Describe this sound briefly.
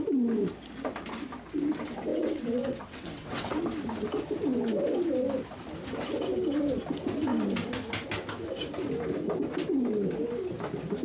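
A loft full of domestic fancy pigeons cooing, many low, overlapping coos that keep going without a break, with scattered knocks and scuffles from the birds.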